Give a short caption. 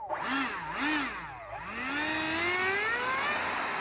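A 64 mm electric ducted fan on a hand-held foam-board RC jet is run up on the ground. It whines up and down in pitch through several short throttle blips.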